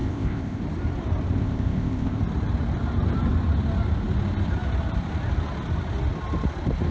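A fire engine pumper's diesel engine running as the truck moves slowly at close range, giving a steady low engine sound.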